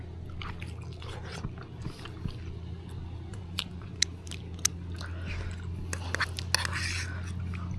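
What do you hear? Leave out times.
Close-up chewing and biting of food, with small clicks and scrapes of a spoon in a metal pot.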